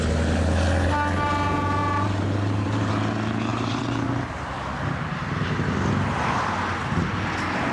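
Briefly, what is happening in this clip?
Heavy truck tractor units passing one after another, some on loud open exhaust pipes, their diesel engines pulling hard with the pitch rising and falling through gear changes.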